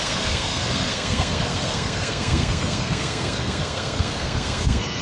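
Chopped tomato, onion and green chile sizzling steadily in hot oil in a large frying pan over a wood fire, with a couple of short clicks near the end.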